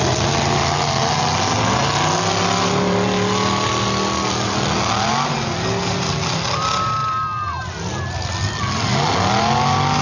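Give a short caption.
Demolition derby cars' engines running loud, revving up and down again and again so the pitch keeps rising and falling.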